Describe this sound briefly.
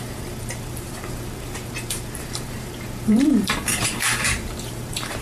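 A fork clinking and scraping against shells and a metal serving tray.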